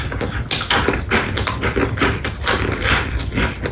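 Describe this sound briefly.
Chewing a mouthful of puffed, milk-flavoured caramel corn.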